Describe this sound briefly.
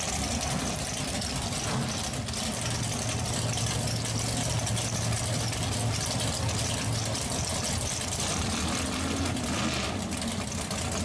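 Engine of a first-generation Chevrolet Camaro drag car idling loudly and steadily as the car creeps forward.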